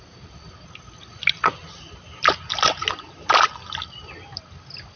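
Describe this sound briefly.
Water dripping and splashing back into the river from a raised bamboo lift net.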